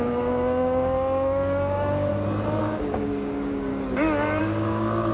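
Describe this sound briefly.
An engine revving up and down.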